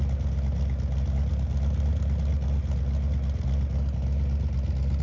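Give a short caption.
1964 Ford Galaxie's engine idling steadily, a low, even exhaust note with no revving.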